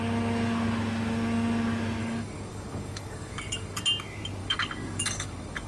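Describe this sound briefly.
A teaspoon clinking against a china teacup as tea is stirred.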